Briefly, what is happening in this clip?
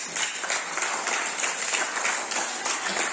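A small group of people clapping their hands steadily.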